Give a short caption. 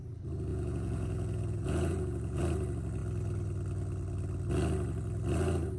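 Mercedes-Benz E550's twin-turbo V8, fitted with aftermarket downpipes and a stage 2 tune, cold-starting.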